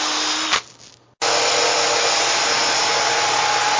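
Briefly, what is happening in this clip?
Cordless drill driving a sanding disc against a dyed wooden vessel that spins on a lathe: a steady motor whine over the hiss of sandpaper. This is power-sanding the black aniline dye back off the wood.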